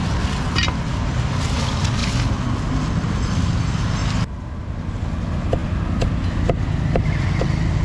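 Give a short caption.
Steady street traffic noise, with scattered sharp knocks of a meat cleaver chopping grilled pork on a thick round wooden chopping block.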